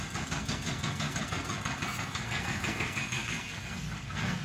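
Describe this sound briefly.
An engine running steadily close by, with a fast, even beat.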